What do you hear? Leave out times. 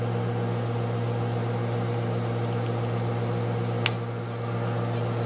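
Steady low mechanical hum.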